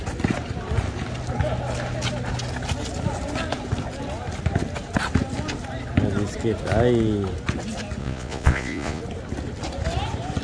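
Basketball dribbled and bouncing on an outdoor asphalt court, with a loud bounce right at the start and scattered bounces and sneaker footsteps after it. Players call out, with a shout of "Yeah!" about seven seconds in.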